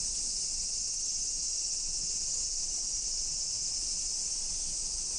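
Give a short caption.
Chorus of summer cicadas: a steady, high-pitched, continuous buzzing drone.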